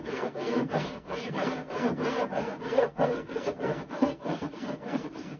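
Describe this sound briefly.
Wooden floorboards being hand-sanded.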